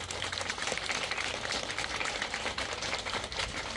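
Crowd of children and adults applauding, a dense, even clatter of many hand claps.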